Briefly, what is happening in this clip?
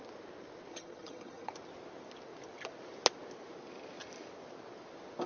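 Metal camp kettle and mug clinking as they are handled while tea is made.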